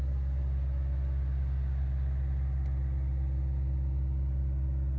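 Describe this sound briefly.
A vehicle engine idling steadily, an even low drone that does not change.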